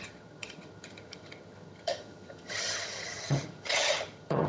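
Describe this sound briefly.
Cordless drill spinning a small wire wheel against a painted plastic auto body part, grinding the paint down to bare plastic.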